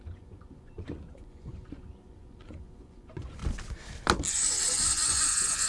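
Knocks of feet on the fiberglass boat deck, then from about four seconds in a loud steady buzz of a fishing reel's drag as a hooked fish strips line off the rod in its holder.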